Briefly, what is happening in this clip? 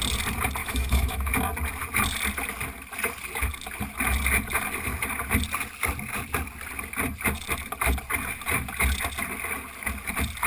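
Water rushing and splashing along the hull of an Optimist sailing dinghy under way, with wind buffeting the microphone in uneven gusts.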